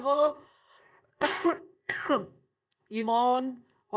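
A person coughing twice, about a second and a half and two seconds in, between short voiced sounds.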